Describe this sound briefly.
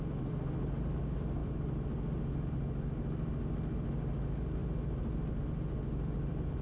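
Helicopter running steadily, heard from on board: a constant loud drone of engine and rotors with a strong low hum that does not change.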